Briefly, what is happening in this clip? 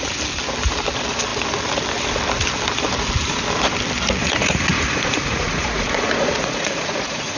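German yellowjackets crawling and buzzing inside a plastic collection bottle: constant small clicks and patter of legs and wings against the plastic over a steady hiss.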